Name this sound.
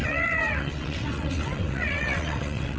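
cat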